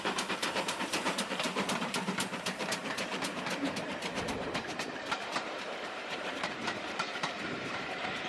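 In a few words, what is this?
steam train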